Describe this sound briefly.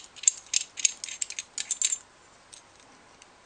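Metal 20A outlet socket fitting (threaded body and hex lock nut) handled and taken apart by hand.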